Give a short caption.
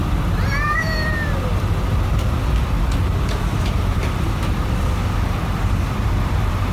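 Two cats in an angry standoff, yowling at each other.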